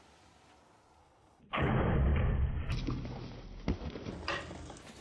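Compound bow being shot: a sudden loud thump of the release a little under two seconds in, fading over about a second, followed by a few sharp knocks as the impala bolts.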